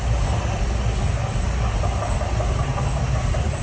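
Mirage volcano show erupting: a loud, deep, continuous rumble mixed with the roar of its gas fire jets, steady throughout with no break.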